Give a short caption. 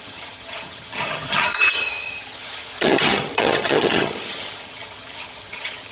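Steel parts of an injector clamping device being handled, fitted and set down on a metal workbench: irregular clanks, knocks and clicks.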